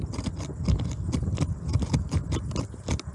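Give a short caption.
Bicycle rolling fast over a bumpy dirt track: a dense, irregular rattling and knocking as the bike jolts over the ruts, over a steady low rumble.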